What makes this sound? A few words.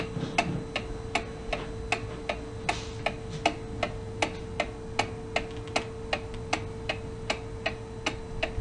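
clock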